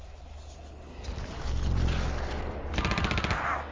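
Rapid automatic fire from an M4-style carbine: a fast, evenly spaced burst of shots starting about three seconds in. Before it, a swelling rush of noise builds over a low steady drone.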